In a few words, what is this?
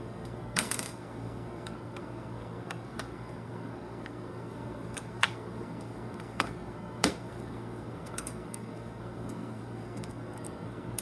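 screwdriver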